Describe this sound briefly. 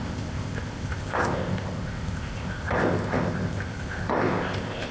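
Electric reach trucks running across a warehouse floor: a steady low hum, broken by four short sharp clunks.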